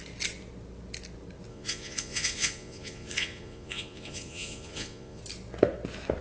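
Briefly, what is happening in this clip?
Hand-held metal garlic press being loaded with a garlic clove and squeezed, giving scattered small clicks and scrapes of metal.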